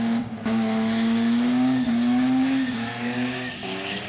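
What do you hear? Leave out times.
BMW E30's engine revving up and down again and again as the rear tyres spin and squeal through donuts and burnouts.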